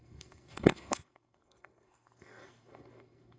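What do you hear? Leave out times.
Handling noise close to the microphone as the recording device is moved and tilted.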